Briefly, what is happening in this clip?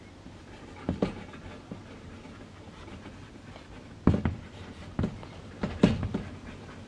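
Chalk writing on a chalkboard.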